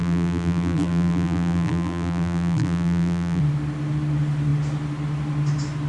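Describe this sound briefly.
A steady, low droning hum from the performance soundtrack, slowly fading, with a few faint scattered clicks.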